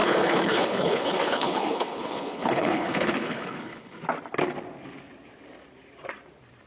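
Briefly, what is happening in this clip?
Skateboard on concrete: urethane wheels rolling and scraping along ledges and pads, cut through by sharp clacks of tail pops and landings. The sound comes in several separate runs with short quiet gaps between them.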